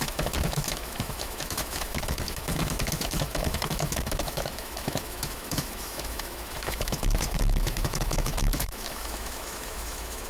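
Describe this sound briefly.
Computer keyboard typing: quick runs of clicking keystrokes with short pauses between them, over a low rumble.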